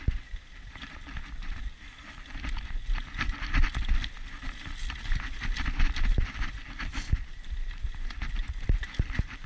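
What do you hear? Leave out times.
Mountain bike ridden along a dirt trail: a continuous rolling, crunching noise from the tyres, broken by frequent sharp clicks and rattles as the bike goes over bumps, with a low rumble of wind on the microphone.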